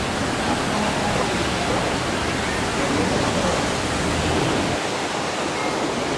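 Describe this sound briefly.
Water cascading down a stepped concrete fountain channel: a steady, even rush with no breaks.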